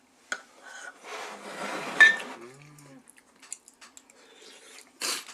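Metal spoons clinking and scraping against ceramic soup bowls and plates while eating, with a longer scraping rustle in the middle that peaks in a sharp click.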